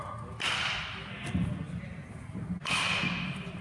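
Two sharp cracks about two seconds apart, the second the louder, each echoing on through a large indoor turf hall: baseballs being struck during fielding practice.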